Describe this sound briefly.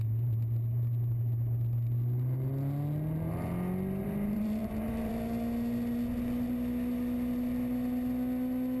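Yamaha R1 sport bike's inline-four engine under way on track, with wind noise, heard from the bike.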